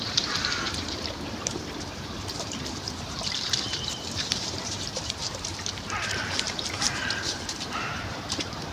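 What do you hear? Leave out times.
Mallard ducks quacking in short bouts over a steady outdoor wash of stream water.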